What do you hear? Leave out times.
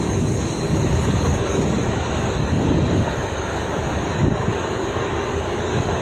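Freight train of covered hopper cars rolling past, wheels clattering along the rails over a steady rumble.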